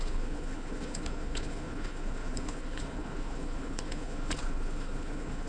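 About ten short, sharp computer mouse clicks at irregular intervals, several in quick pairs, as control points on a 3D model are clicked away. A steady low hum runs underneath.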